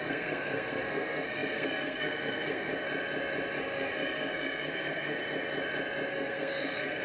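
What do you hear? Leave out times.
RC Hitachi Zaxis 330 hydraulic excavator working: a steady whine from its hydraulic pump over a rapid, even, engine-like pulsing. The whine's pitch dips and shifts slightly now and then as the arm and bucket move under load.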